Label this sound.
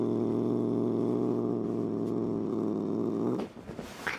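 cat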